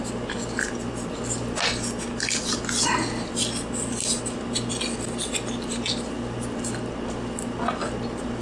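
Aluminium foil crinkling faintly as fingers press it tight around a cable splice as shielding: a few scattered small crackles, with one sharper crackle about one and a half seconds in. A faint steady hum sits underneath.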